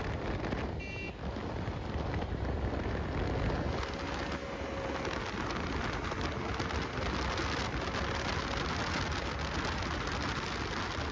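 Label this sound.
wind noise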